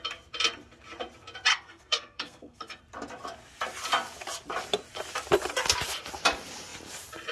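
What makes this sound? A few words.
hand tools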